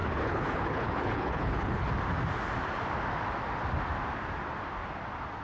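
Four-engined Boeing 747-400F freighter climbing away after takeoff: the steady rumble of its jet engines, slowly fading as it recedes.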